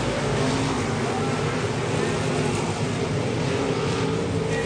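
Race car engines running together on the track, a steady loud drone of several engine pitches with some rising and falling near the end.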